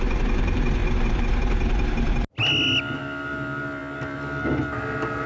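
A steady engine-like rumble that cuts off abruptly about two and a half seconds in. A loud high whistle-like tone follows for half a second, then a steady mechanical hum of several tones.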